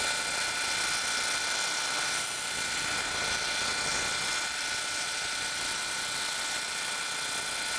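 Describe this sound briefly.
K40 40-watt CO2 laser cutter running while it cuts.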